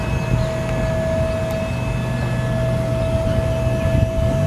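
Palfleet truck lift gate's hydraulic pump motor running with a steady whine over a low hum, cutting off at the very end.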